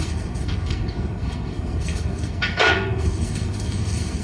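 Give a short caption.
Light knocks and clicks of household items being handled and set down, over a steady low hum.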